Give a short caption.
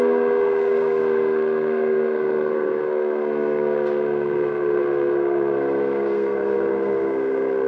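Sentry 10V outdoor warning siren sounding its steady alert tone as it winds down, the pitch sliding slowly lower and the sound gradually fading.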